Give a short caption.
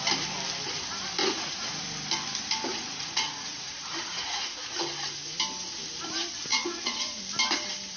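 Ginger and garlic sizzling as they fry in an aluminium pot, stirred with a long-handled metal spoon that scrapes and clinks against the pot. A steady hiss runs under frequent, irregular sharp clinks.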